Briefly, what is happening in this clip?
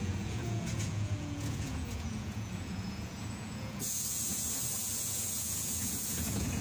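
Inside a Karosa B 961E articulated city bus under way: the diesel engine and drivetrain run steadily.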